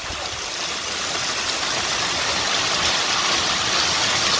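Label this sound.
rain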